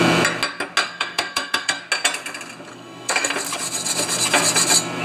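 A welder's chipping hammer knocks slag off a fresh tack weld on a snowblower pulley in a quick run of about a dozen sharp taps. After a short pause, about two and a half seconds in, a steel wire brush scrubs the weld clean.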